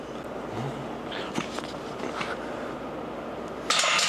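Steady background noise of a gym, an even hiss with faint voices and a couple of light knocks.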